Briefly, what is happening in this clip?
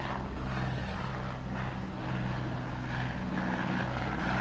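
Boeing B-17 Flying Fortress's four Wright R-1820 Cyclone radial engines droning steadily as the bomber flies past overhead.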